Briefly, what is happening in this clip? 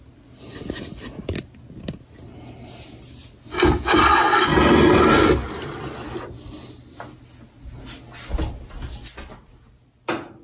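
Metal scraping and clattering as a Samsung gas range is taken apart: the oven racks are pulled out and the bottom storage drawer is removed.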